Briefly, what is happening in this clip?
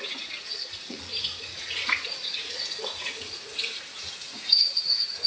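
A wild otter and a cat wrestling on wooden decking: bumps, scuffles and knocks on the boards, with intermittent high-pitched squeaking that starts and stops.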